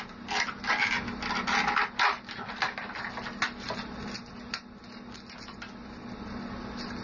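Stiff clear plastic blister pack crackling and popping as it is pried off its cardboard backing to free a fishing lure. The sharpest crack comes about two seconds in, and it thins to a few faint ticks near the end.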